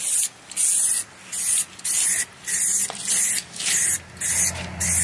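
Aerosol spray paint can spraying black paint onto a primed car wheel in short hissing bursts, about two a second, each under half a second long.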